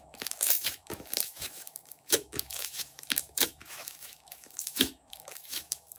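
Hands squeezing, folding and pressing a thick, glossy slime, making a fast, irregular run of sharp sticky clicks and pops, with a few louder pops through the middle.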